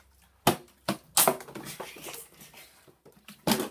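Plastic water bottles flipped and landing on a hard desktop with sharp knocks: three in quick succession about a second in, then another near the end.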